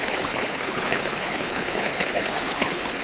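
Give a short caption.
Heavy rain falling steadily, an even hiss of rain on wet ground.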